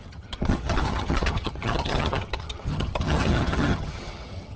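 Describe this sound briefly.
Clattering, knocking and cracking of discarded computer monitors and other scrap being shifted and rummaged through in a dumpster.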